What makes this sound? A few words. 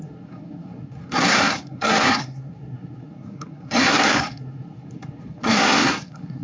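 serger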